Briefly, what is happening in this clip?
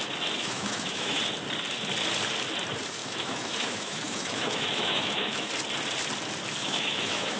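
Dense, steady crackling made from a recording of thawing pond ice sheets cracking and breaking over a rock, processed by computer into a continuous texture of fine clicks.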